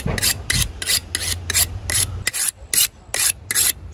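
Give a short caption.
Steel knife blade being sharpened on a flat file-type sharpening steel.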